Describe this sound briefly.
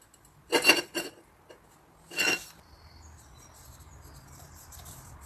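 Light metallic clicks and clinks of parts and tools being handled.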